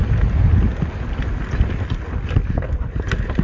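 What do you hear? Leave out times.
Wind buffeting the microphone over the rumble and rattle of an electric mountain bike riding rough downhill trail, with scattered sharp clicks and knocks from the bike.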